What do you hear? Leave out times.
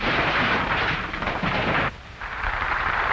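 Theatre audience applauding.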